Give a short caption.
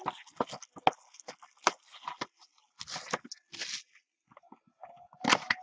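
Plastic shrink wrap on a cardboard box crackling and tearing in quick irregular bursts as it is pulled off by hand.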